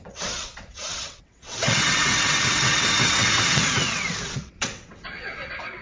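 A few light knocks. Then a small electric motor runs through its gears for about three seconds and winds down, its pitch falling as it stops.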